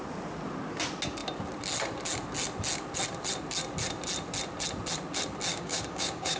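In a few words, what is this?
ratchet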